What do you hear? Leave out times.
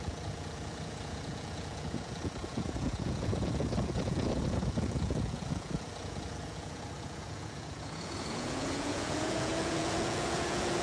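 2011 MaxxForce 13 inline-six diesel engine running at idle.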